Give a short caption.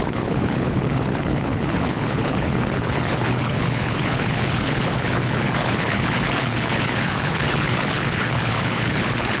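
MikroKopter quadcopter's electric motors and propellers droning steadily, recorded from a GoPro on the craft itself.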